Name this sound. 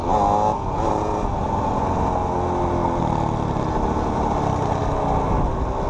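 dirt bike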